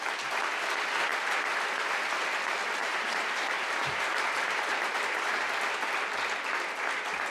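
Audience applauding: many hands clapping in a dense, steady ovation.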